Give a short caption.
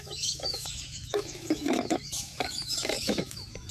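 Handling noise from a compact camping gas stove's parts being fitted together and packed: scattered clicks and knocks of plastic and metal pieces.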